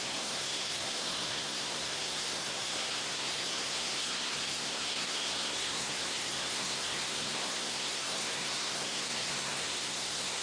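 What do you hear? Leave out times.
Dry-ice blasting gun running steadily, a loud, continuous high hiss of compressed air driving dry-ice pellets at the machine.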